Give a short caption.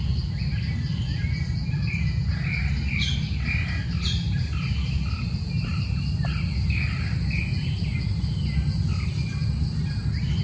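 Forest ambience: a steady high-pitched insect drone throughout, with birds chirping on and off over it and a steady low rumble underneath.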